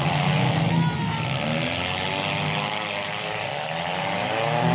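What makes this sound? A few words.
car engine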